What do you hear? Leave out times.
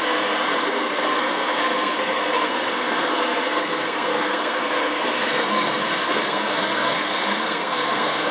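Milling machine running a long boring bar through a bore in a steel block, with the cutter taking a steady cut and the machine's drive running. The noise is loud and unbroken, with no pauses.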